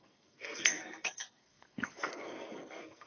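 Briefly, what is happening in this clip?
Handling noise from a metal-cased C1-93 oscilloscope being moved and turned: several short bursts of scraping and rubbing with light metallic clicks and clinks.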